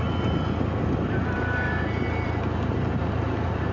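Motorcycle running steadily at riding speed along a dirt track, with wind and rumble from the ride. A few short high whistles sound near the start and again about a second in.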